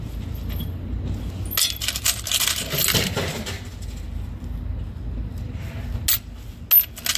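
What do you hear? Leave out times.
Brass screws and small scrap metal pieces clinking as they are tossed into and stirred in a steel bowl.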